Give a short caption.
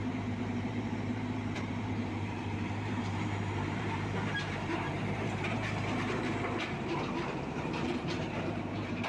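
Diesel engine of a Hamm HD 99 tandem road roller running at a steady drone as the roller drives over loose gravel.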